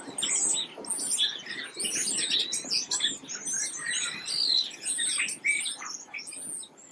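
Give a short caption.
A flock of small songbirds chirping.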